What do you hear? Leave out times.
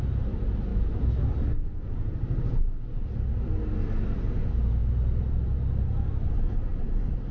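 London double-decker bus in motion heard from inside the passenger cabin: a steady low rumble of engine and road noise.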